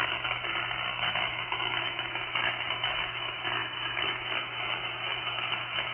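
Icom IC-756PRO transceiver's receiver putting out steady band noise on 6 metres: a fluttering hiss cut off sharply at the top by the receiver's narrow voice filter, with a low steady hum underneath and no clear voice in it.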